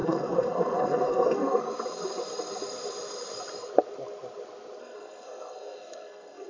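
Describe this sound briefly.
Scuba diver's own breathing through a regulator.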